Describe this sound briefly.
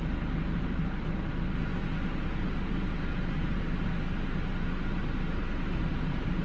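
Car's engine idling, heard inside the cabin as a steady low hum.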